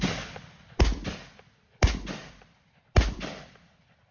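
Four shotgun shots about a second apart, each a sharp blast that fades away over about a second.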